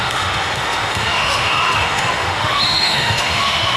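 Indoor volleyball court sounds: sneakers squeaking on the floor and the ball thudding, over steady background chatter in the gym.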